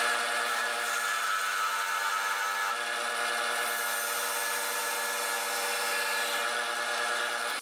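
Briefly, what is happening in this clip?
A drill press run as a lathe, its motor humming steadily, with a few knocks and clicks as a rest is clamped in place.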